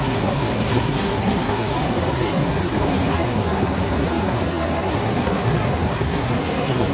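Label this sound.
station ambience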